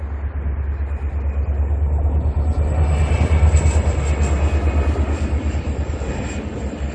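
Korail diesel-electric locomotive passing on the line, its engine rumbling and swelling to a peak about three and a half seconds in before easing off, with a thin high whine over it from partway through.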